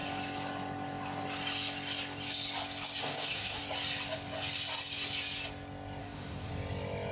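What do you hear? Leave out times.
Water spraying from a self-service car wash machine's spray gun onto a van's bodywork, over the steady hum of the machine's pump.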